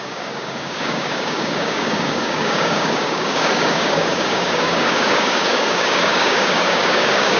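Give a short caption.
Water rushing and splashing as a Renault Duster SUV ploughs through a river ford, pushing a bow wave.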